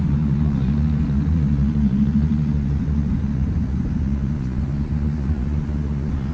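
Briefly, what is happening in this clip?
Lifted Dodge Ram pickup trucks rolling slowly past.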